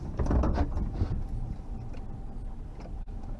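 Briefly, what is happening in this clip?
A few knocks and clicks of things being handled inside a parked car's cabin, over a low background.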